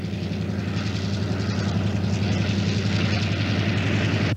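The Ghan train under way: a steady low engine drone over rail and wheel noise, cutting off abruptly near the end.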